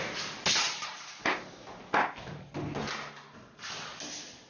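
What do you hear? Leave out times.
A scuffle on a tiled floor: two people grappling, with bodies and blows landing in four sharp thumps among shuffling noise.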